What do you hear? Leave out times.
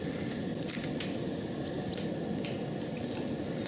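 Great spotted woodpecker pecking at pine bark while foraging: irregular single taps rather than a drumming roll.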